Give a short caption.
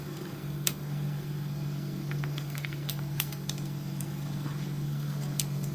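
Scattered light clicks and taps, irregular and a dozen or so, as a plastic loom hook picks up rubber bands and loops them forward over the pegs of a plastic Rainbow Loom, over a steady low hum.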